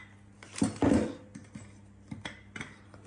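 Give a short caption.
New cast-alloy water pump for a Valiant VH Charger being handled and set down on a kitchen benchtop.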